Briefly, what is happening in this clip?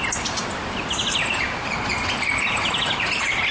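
Several species of Australian birds calling together: short repeated notes in quick runs of three or four, and sharp high chirps that fall in pitch, over a steady background hiss.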